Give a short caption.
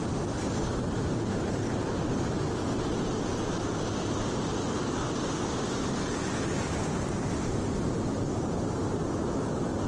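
Breaking ocean surf.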